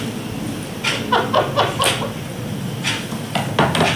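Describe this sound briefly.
Indian ringneck parakeet tapping and clicking about a mirror on a wooden tabletop: a scatter of short, irregular taps.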